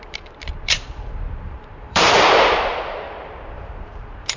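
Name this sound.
pistol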